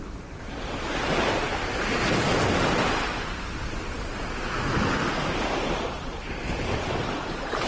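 Ocean surf washing in, a rushing noise that swells and fades in several waves, loudest about two and a half seconds in.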